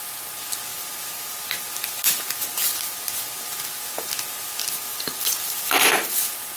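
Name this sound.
drill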